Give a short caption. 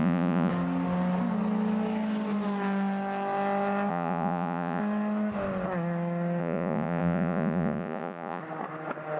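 Historic competition cars' engines at full throttle on a hill-climb, passing close one after another, one of them an Alfa Romeo Alfetta coupé. The revs rise and drop again and again through gear changes.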